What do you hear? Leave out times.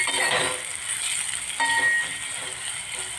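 Chopped onion and green chillies sizzling in hot oil in a steel pot, stirred with a steel ladle that scrapes and clinks against the pot.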